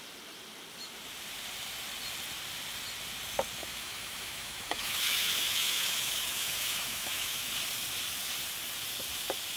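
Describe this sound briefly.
Beef cubes sizzling as they sear in a hot cast iron skillet over a campfire: a loud, steady frying hiss that swells and eases a few times.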